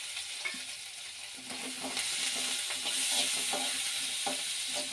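Chopped ginger, garlic and green chillies sizzling in hot oil in a metal kadai. From about one and a half seconds in, a spatula stirs and scrapes the pan in quick repeated strokes, and the sizzle grows louder.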